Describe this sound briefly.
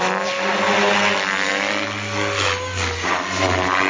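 Goblin 700 radio-controlled helicopter with a three-blade main rotor in flight. Its rotor and motor whine keeps rising and falling in pitch as it manoeuvres.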